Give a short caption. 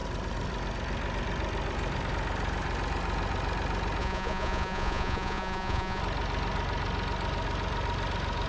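Massey Ferguson 250's 2.5-litre three-cylinder diesel engine running steadily.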